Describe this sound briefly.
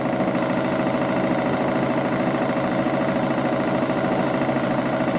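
A model steam engine, a Stuart No. 10, running steadily at a fast even beat as it belt-drives a PM Research dynamo that powers the LED lamps.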